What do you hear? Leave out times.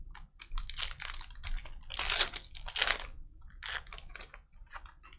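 Foil wrapper of a Donruss Optic basketball card pack crinkling and tearing as it is ripped open and pulled off the stack of cards. The noise comes as a run of short, sharp crackles.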